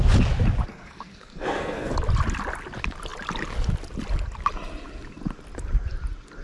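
Shallow river water sloshing and trickling close by, with many small splashes. A loud rustle of sleeve and handling right at the microphone comes in the first second.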